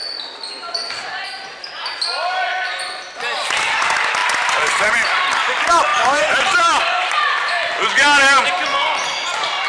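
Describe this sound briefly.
Basketball game in a gym: a ball bouncing on the hardwood, sneakers squeaking, and spectators' voices, all echoing in a large hall.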